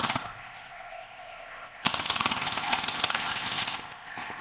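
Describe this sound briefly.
Airsoft rifle firing on full auto.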